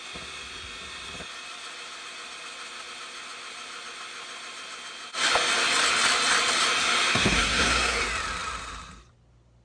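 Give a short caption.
Electric hand mixer running steadily as its beaters whip egg white into foam in a stainless steel bowl.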